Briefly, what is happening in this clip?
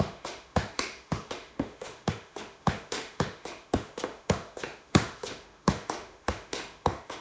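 Soccer ball being juggled with the feet and knees.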